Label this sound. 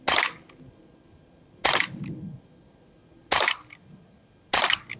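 BB gun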